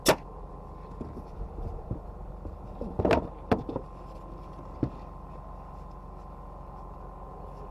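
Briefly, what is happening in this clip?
Pneumatic nail gun firing nails into pine boards.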